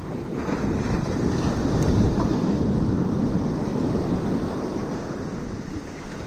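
Ocean surf washing up the beach, swelling over the first couple of seconds and slowly easing off, with wind buffeting the microphone.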